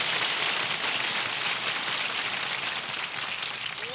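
Studio audience applauding, a dense steady clatter of clapping that eases slightly near the end. It is heard through a narrow-band 1940s radio transcription recording.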